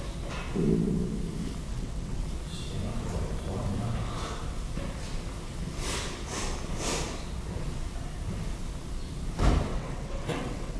Lewins Ln, Berwick-upon-Tweed, UK - inside the church of St Mary the Virgin ...
inside the church of St Mary the Virgin ... Lindisfarne ... lavalier mics clipped to sandwich box ... background noise ...
England, United Kingdom, 3 November, 11:50